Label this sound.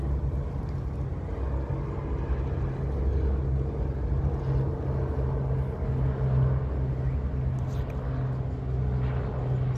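boat engine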